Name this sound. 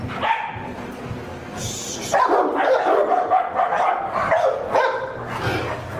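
dog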